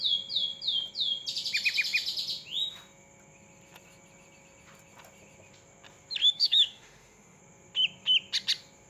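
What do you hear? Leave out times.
Cucak ijo (green leafbird) singing in short bursts of varied chirps and whistles.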